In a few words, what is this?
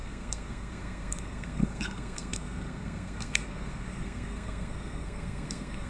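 buttons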